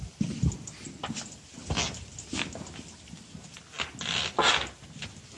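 Handling noise and footsteps from a handheld camera being walked through a room. There are low thumps in the first second, scattered light knocks, and a short hissing rustle about four and a half seconds in.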